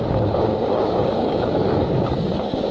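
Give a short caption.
A Plarail battery toy train running on plastic track: its small electric motor and gears whirring steadily as the wheels rattle along the plastic rails, with occasional sharp clicks.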